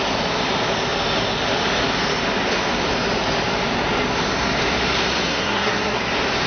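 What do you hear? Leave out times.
Boeing 737-500's CFM56 turbofan engines idling on the apron after pushback, a steady, dense roar with no change in level.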